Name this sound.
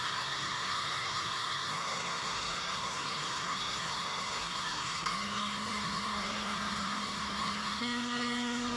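milling machine spindle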